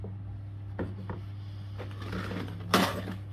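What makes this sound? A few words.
metal pieces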